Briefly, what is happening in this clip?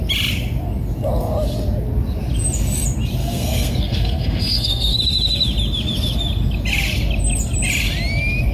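Great-tailed grackles and other park birds calling: scattered chirps, whistles and quick rattling trills over a steady low rumble.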